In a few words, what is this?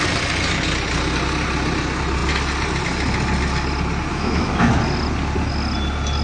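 vehicle engine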